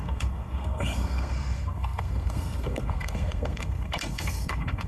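Scattered light clicks and taps of parts and tools being handled at the underside of a small motorcycle engine during an oil change, with a sharp double click about four seconds in, over a low steady rumble.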